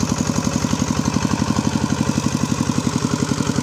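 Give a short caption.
Kubota two-wheel walking tractor's single-cylinder diesel engine running steadily with a fast, even chugging pulse.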